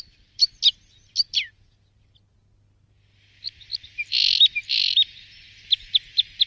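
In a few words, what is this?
songbird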